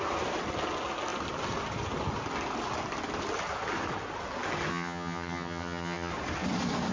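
Steady din of city traffic, with a brief louder rumble about six and a half seconds in.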